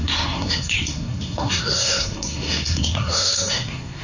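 Close-miked eating sounds: irregular wet mouth clicks and smacks of chewing.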